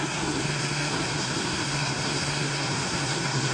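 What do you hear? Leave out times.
Heavy diesel engine of a log-laden logging truck running steadily.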